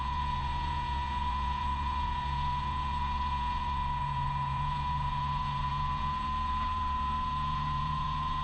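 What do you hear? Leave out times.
Electric motor and propeller of an Apprentice S 15e RC airplane whining steadily in flight, with a rush of air over the onboard microphone.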